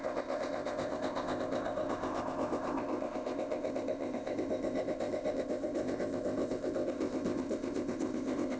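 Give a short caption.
Small steam tank locomotive pulling a passenger train, its rapid steady running growing louder as it approaches and passes.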